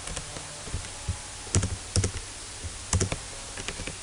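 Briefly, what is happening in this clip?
A few scattered, irregular clicks of a computer mouse and keyboard over a low steady hum.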